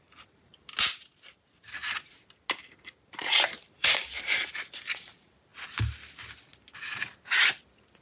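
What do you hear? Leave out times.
Handling sounds of a Glock 17C pistol being reassembled by gloved hands: rustling and scattered clicks of polymer and steel parts.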